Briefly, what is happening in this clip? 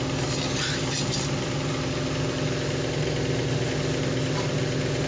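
Dosa batter sizzling on a hot cast-iron tawa, with a steady low hum underneath.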